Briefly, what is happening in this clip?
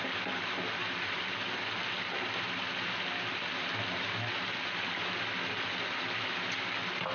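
Chicken pieces with carrots and potatoes sizzling steadily in a frying pan on a gas burner, with scattered clicks and knocks as a utensil stirs and turns them in the pan.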